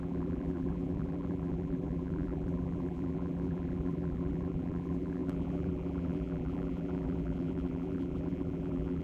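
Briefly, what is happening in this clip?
Cabin noise of a Boeing 737-800 in flight: a steady, even low rush of engine and airflow noise, with faint steady tones above it.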